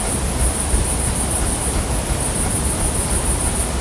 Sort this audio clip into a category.
Soundscapes > Nature